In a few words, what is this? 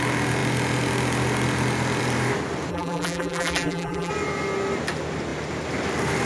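sewing machine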